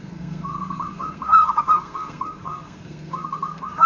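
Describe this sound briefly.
Zebra dove (perkutut) cooing again and again at one pitch: loud accented coo notes mixed with stretches of soft, rapid rattling trills.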